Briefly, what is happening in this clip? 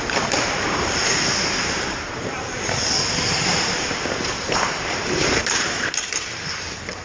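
Ice hockey play up close: skate blades carving and scraping on the ice.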